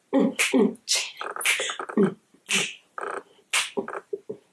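A woman making rhythmic beatboxing-style mouth sounds: short voiced beats, sharp hissed 'ts' sounds about once a second, and quick rattling trills in between.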